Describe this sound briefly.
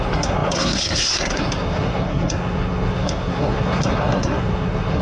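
Sparse, irregular sharp ticks from a spinning reel as a hooked tailor is fought on a bent rod.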